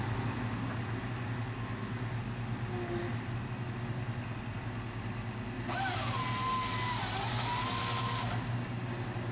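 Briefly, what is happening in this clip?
Truck-mounted tree-felling crane running steadily.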